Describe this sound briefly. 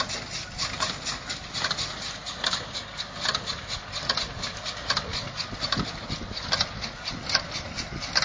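Tractor engine running steadily while it drives a vintage Massey Ferguson small square baler picking up hay.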